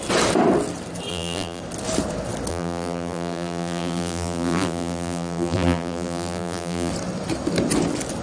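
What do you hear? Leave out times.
Metallic foil gift wrap crinkling and rustling in irregular bursts as it is pulled off a cardboard box, with the box knocking as it is handled.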